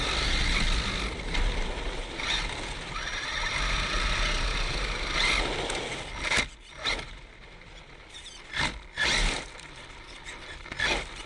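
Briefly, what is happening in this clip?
Electric RC truck's motor whining, rising and falling in pitch with the throttle, over the rumble and rattle of the chassis bouncing across the ground; the rattling comes from a broken front wheel hub.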